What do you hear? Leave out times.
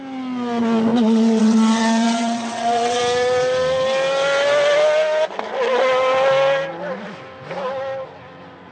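BMW V12 LMR's naturally aspirated V12 accelerating hard up the hill.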